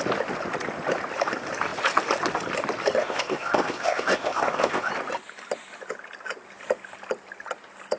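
Choppy water slapping and splashing against a kayak hull while under way. About halfway in the sound drops to calmer water, with occasional small splashes and a faint steady hum from the kayak's electric trolling motor.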